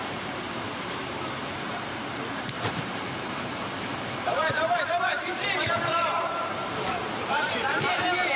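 Football players' shouts echoing in a large indoor hall over a steady background rush, with the sharp thud of a ball being kicked about a third of the way in and a couple of lighter knocks later. The shouting comes mainly in the second half.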